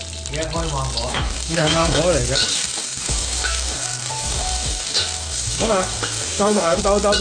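Metal spatula stirring and scraping strips of orange peel around a stainless steel wok, with the oil sizzling lightly.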